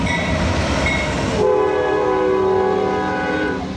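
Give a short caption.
Amtrak GE Genesis P42DC locomotive sounding its air horn as it approaches and passes.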